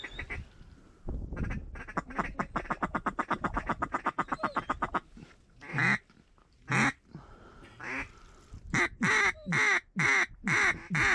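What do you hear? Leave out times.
Mallard-style duck call worked hard.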